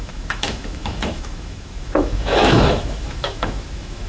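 Light clicks and knocks of tools and wall-mount hardware being handled, with one louder thump and scrape a little past the middle.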